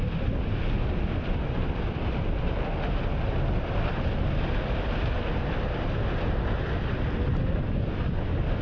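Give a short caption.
Strong wind buffeting the action camera's microphone over the steady rush and hiss of water spraying off the hulls of a Tornado catamaran sailing fast, at around 30 km/h.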